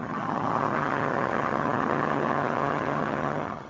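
Double-decker bus driving past on a city road: a steady rush of engine and road noise that swells just after the start and fades away near the end.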